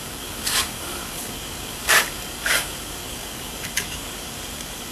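Light handling noise: a few short scuffs and rustles, the loudest two about two seconds in, as gloved hands fit a bolt and washers onto a metal reed valve plate, over a faint steady hiss.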